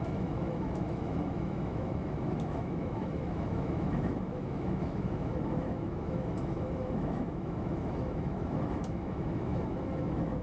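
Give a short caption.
Electric commuter train running steadily along elevated track, heard from inside the cab: a continuous rumble of wheels and running gear, with a few faint clicks.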